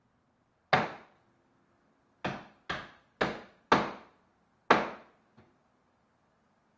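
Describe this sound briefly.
Hammer blows on a wooden door frame: a single blow.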